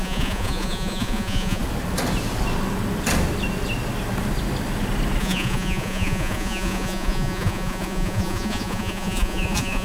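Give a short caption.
Edible-nest swiftlets giving short, high, downward chirps in small clusters.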